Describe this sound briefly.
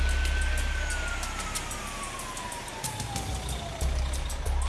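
Emergency-vehicle siren wailing: the pitch sweeps up quickly.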